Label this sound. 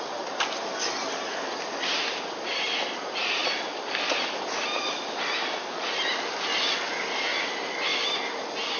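bird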